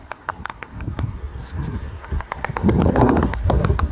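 Great horned owl nestling snapping its bill in a quick series of sharp clacks, about five a second and quickening about two and a half seconds in, a defensive threat display. Wind rumbles on the microphone over the last second or so.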